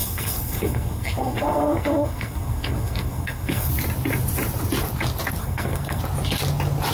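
Hens pecking at feed, a scatter of small sharp ticks, with one short chicken call about one and a half seconds in.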